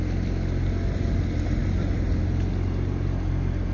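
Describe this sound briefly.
A boat's engine running steadily at low speed, a constant low drone.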